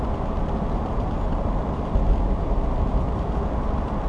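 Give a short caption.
Steady road and engine noise heard inside a moving car's cabin.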